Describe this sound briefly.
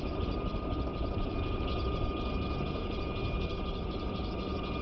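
Scale RC model of a Boeing Vertol CH-113 tandem-rotor helicopter, driven by a single electric motor: a steady whine over the rapid chop of its two rotors. It lifts off into a low hover in the latter part.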